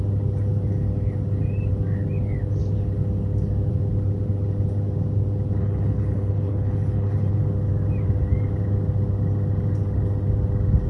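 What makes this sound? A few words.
hum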